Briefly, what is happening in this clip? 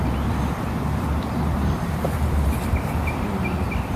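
Outdoor park ambience.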